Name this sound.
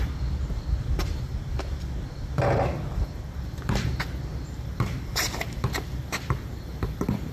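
impacts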